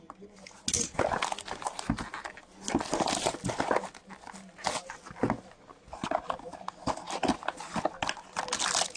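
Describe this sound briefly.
Cardboard trading-card hobby box being handled and opened.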